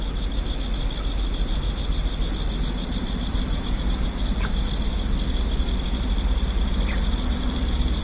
貢寮區福隆村, New Taipei City - Night road
Night road, Traffic Sound, Cicadas
New Taipei City, Taiwan, 29 July 2014, 18:50